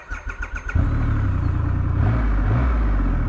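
Triumph Rocket 3R's 2.5-litre three-cylinder engine being started: the starter cranks rapidly for about a second, then the engine catches and settles into a steady idle, its speed wavering briefly near the middle.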